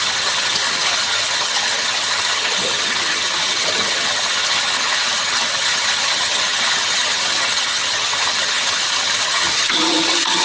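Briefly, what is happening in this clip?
Pounded dried-chili, shallot and dried-shrimp paste sizzling steadily in oil in a wok, being fried until a little crisp.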